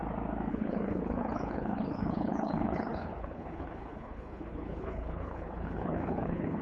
Soundscapes > Other
A recording of an Helicopter circling above when I was at an RSPB site.
birds, gentle, helicopter, outdoors, wind